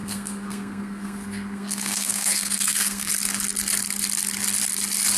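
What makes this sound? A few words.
plastic bag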